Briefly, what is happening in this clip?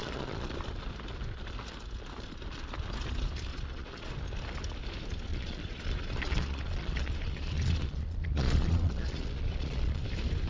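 Mountain bike rolling down a rough dirt track: wind buffeting the microphone in an uneven low rumble, over the clatter and knocks of the bike on the bumps.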